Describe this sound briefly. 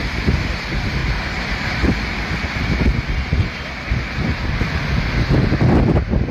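Heavy wind buffeting on the microphone of a camera on a moving vehicle, over the low rumble of vehicles driving on the road.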